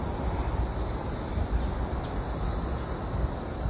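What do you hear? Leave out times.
ITX-Saemaeul electric train receding into the distance, a faint low rumble slowly fading. Summer countryside ambience of insects and a few faint bird chirps.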